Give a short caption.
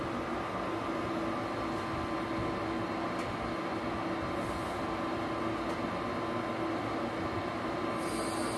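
A metal lathe runs with a steady hum as it turns a fountain-nozzle part.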